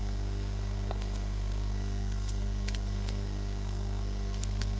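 Steady electrical mains hum with hiss on the recording line, broken by a few faint, sharp clicks.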